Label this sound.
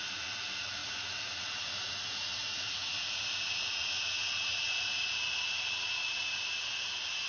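drone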